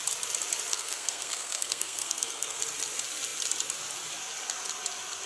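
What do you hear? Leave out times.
Model electric train running along its track: rapid clicking of the wheels over the rail joints with a hissing motor whir.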